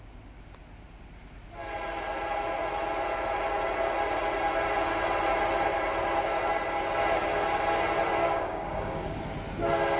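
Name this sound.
train horn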